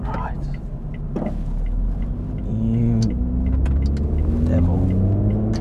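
Supercharged 3.5-litre V6 of a Lotus Evora 400 automatic, heard from inside the cabin: a low rumble at first, then, about three seconds in, the engine note rises steadily as the car accelerates on a light throttle.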